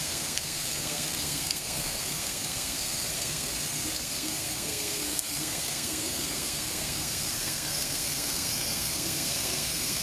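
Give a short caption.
Heavy downpour: rain pouring steadily in a dense, even hiss.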